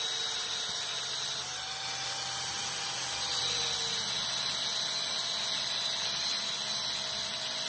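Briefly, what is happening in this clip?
Angle grinder with a thin cutting disc cutting into the teeth of a steel chain sprocket held in a vise: a steady hiss of disc on metal, with the motor's pitch sagging and recovering under load.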